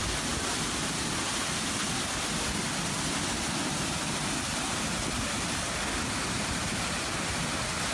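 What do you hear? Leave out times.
Waterfall pouring down a rock face onto rocks and a shallow pool: a steady rush of falling water.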